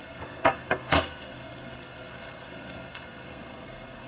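Three short, sharp knocks in quick succession about a second in, the last the loudest, from a cardboard box and its contents being handled on a desk. Afterwards only a faint steady hum.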